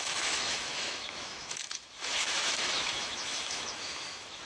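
Hand secateurs snipping rose canes: two sharp snips in quick succession a little under two seconds in, with the rustle of the cut stems being handled before and after.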